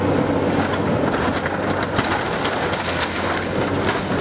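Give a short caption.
Caterpillar 320C hydraulic excavator's diesel engine running steadily under load while its bucket tears and crunches through a building's metal roof and cladding, with repeated clanks and scraping of sheet metal and falling debris.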